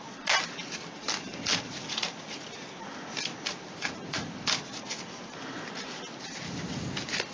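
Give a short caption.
Tarot and oracle cards handled by hand, shuffled and laid down: a string of irregular soft clicks and slaps of card on card.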